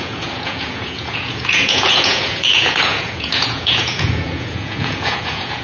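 Several cats crunching dry kibble from a plastic feeding tray: irregular crisp clicks and crunches as pellets are chewed and knocked about, busiest in the middle.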